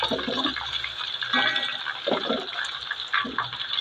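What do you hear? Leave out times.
Marinated chicken pieces frying in hot oil in a steel wok: a steady sizzle. A few sharp metallic clinks come through as a slotted metal spatula knocks against the wok and a wire strainer.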